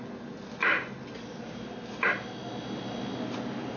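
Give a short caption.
Chef's knife blade striking a cutting board while a shallot is cut.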